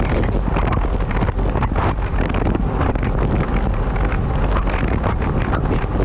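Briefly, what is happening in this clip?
Wind buffeting the microphone of a camera mounted on a road bike riding at 30 to 50 km/h, a steady rush with road and tyre noise underneath. Scattered short clicks and knocks run throughout.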